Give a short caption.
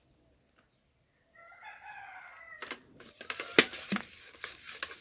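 Hard plastic toy guns handled on a tabletop.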